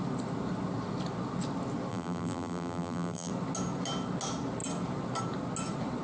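A metal fork clinks and scrapes against a bowl in about seven sharp, slightly ringing clicks over two and a half seconds, starting about halfway through. A steady low room hum runs underneath.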